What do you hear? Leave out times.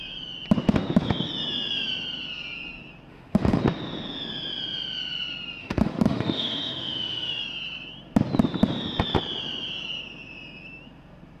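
Aerial fireworks shells bursting with loud bangs.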